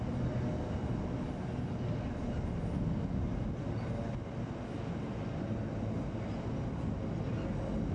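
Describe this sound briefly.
Freight train of covered hopper wagons rolling steadily under the bridge: a continuous rumble of wagon wheels on the rails, hauled by a Class 66 diesel locomotive.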